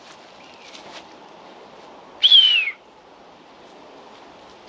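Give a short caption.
Common buzzard calling.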